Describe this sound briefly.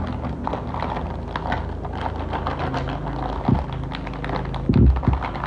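Plastic cookie wrapper being torn open and handled: a run of small crinkles and clicks.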